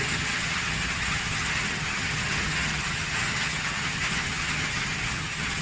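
Steady, even background hiss with no distinct event, and a very short faint tone right at the start.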